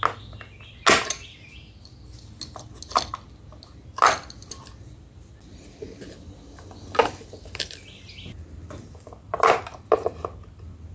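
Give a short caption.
Irregular sharp clicks and knocks of hand tools and plastic parts as the ignition coil packs are unbolted and pulled off the valve cover of a 1.6 L EcoBoost four-cylinder engine.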